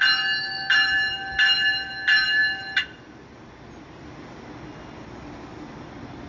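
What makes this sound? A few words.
commuter train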